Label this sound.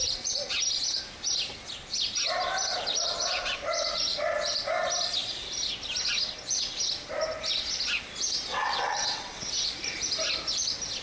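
birds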